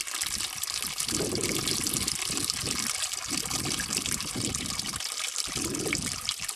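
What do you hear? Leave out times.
Thin, watery mud pouring and trickling steadily from a tilted wheelbarrow into a plastic tub.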